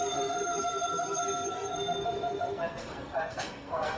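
Fire station dispatch alarm sounding for an emergency call: a rapid warbling pulse of two alternating tones, about six or seven a second, over a steady higher ring. It cuts off just under three seconds in and a voice follows.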